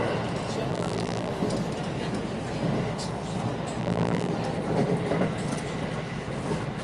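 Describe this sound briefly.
Electric subway train running along the track, heard inside the driver's cab.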